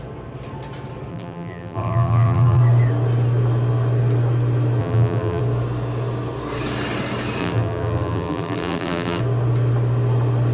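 Juki industrial sewing machine stitching through fabric, a test seam with a newly fitted needle. It starts up about one and a half seconds in with a steady hum, slows and picks up again twice in the middle, with two short hissing bursts.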